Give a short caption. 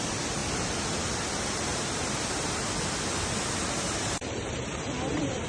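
Waterfall: a steady rush of falling water.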